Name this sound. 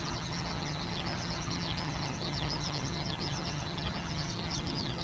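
jet engine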